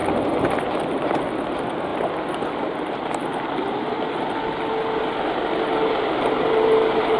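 Road traffic noise on a town street, with a vehicle's engine hum coming in about halfway through and growing slightly louder.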